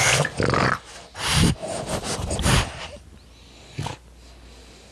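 French Bulldog puppy breathing and sniffing right at the microphone: a run of short, noisy, close-up bursts over the first three seconds, then quieter, with one more short burst about four seconds in.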